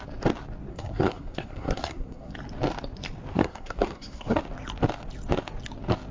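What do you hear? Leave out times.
Hard ice being bitten and chewed up close: thin pink ice discs and green crushed ice cracking and crunching in a fast, dense run of sharp snaps.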